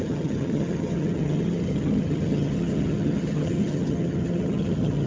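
Kubota DC70 rice combine harvester running steadily under load as it cuts lodged rice, a constant low diesel engine and machinery drone.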